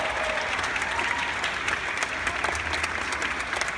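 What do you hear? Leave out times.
Audience applauding.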